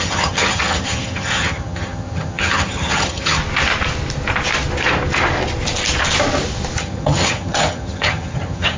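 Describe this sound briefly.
Paper drawing sheets being handled and slid across a drawing board, rustling on and off.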